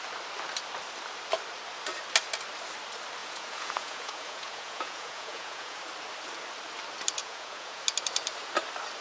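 River water running steadily, with scattered sharp clicks and taps over it, including a quick run of about five clicks about seven and a half seconds in.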